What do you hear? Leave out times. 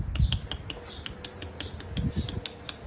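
Small dogs whining.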